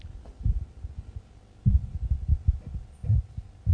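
Handling noise on a handheld microphone: a series of irregular soft low thumps and bumps.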